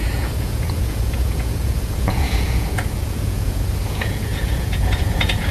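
Hand ratchet clicking in short, irregular runs as the bolts joining the rear driveshaft's flange to the differential's pinion flange are run in, with the clicks coming more thickly near the end. A steady low hum sits underneath.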